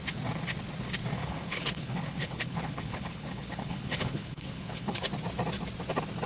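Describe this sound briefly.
A pen tip scratching and ticking on paper in short, irregular strokes, over a low steady hum.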